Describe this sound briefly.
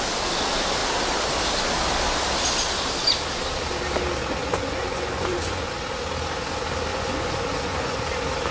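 Outdoor street noise.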